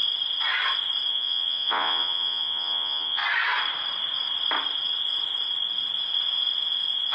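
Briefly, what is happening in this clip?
Recorded fireworks ambience played by a smart-lighting app: a steady high-pitched trill throughout.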